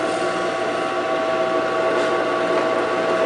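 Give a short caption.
WEN 4214 variable-speed drill press running steadily at about 1,270 RPM, its motor and spindle giving an even hum with a fixed whine, as the bit drills into a pine board.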